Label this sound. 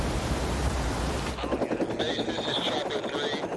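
river rapids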